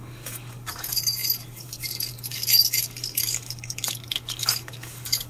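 Light metallic clicks and a brief high, jingling rattle, strongest from about a half to three seconds in, as the chrome metal barrel of a 1952 Leica Summicron 50 mm f/2 collapsible screw-mount lens is turned over in the hands.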